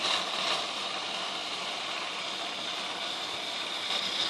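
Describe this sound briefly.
Battery-powered toy trains running on plastic track.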